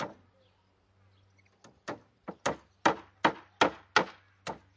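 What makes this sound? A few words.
drill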